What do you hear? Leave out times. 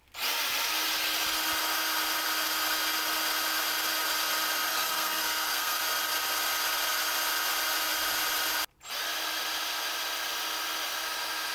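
Cordless Ryobi 18V drill running steadily with a constant whine as it drills out a broken, heat-seized exhaust manifold flange stud.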